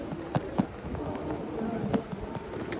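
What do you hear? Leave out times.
Footsteps on stone paving and the chatter of a passing crowd of pedestrians, with a few sharp scuffs and knocks at irregular intervals.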